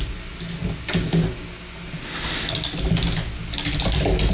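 Computer keyboard typing: faint, scattered key clicks, a few about a second in and a quicker run near the end.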